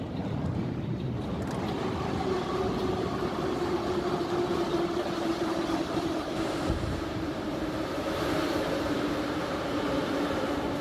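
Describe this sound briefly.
A Moscow metro train pulling into the station: a loud, steady rumble of wheels on rail.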